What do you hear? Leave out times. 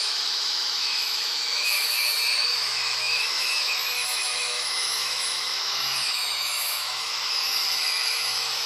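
Corded angle grinder running continuously against the steel hinge area of a car door, grinding away the old hinge barrels and burrs. The disc's whine rises and dips slightly as it is pressed into the metal and eased off.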